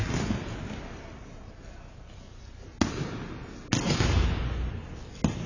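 Sharp knocks that echo around an indoor ice rink as sticks hit a ball and the ball strikes the boards. Three loud hits come in the second half, the loudest about four seconds in, over a low hum of the hall and faint voices.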